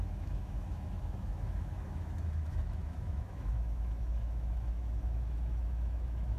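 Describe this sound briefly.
Cab interior of a 1987 Isuzu Pup pickup on the move: the gasoline engine and road make a steady low rumble.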